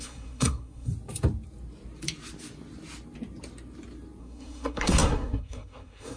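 Refrigerator being opened and rummaged: a few light knocks of items shifted on its shelves, then the fridge door shut with a loud thump about five seconds in, followed by a single small click.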